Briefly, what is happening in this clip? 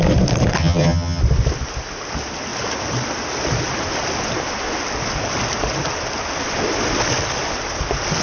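Whitewater rapids rushing around an open canoe.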